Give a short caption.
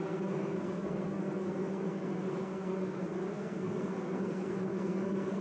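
Steady hum of a honeybee colony buzzing on its combs inside the hive, a dense low drone with a wavering pitch.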